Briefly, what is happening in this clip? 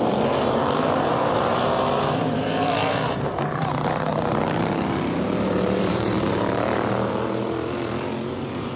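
Several racing lawn tractors' small engines running hard around a dirt oval, their pitch rising and falling again and again as they come round and pass by.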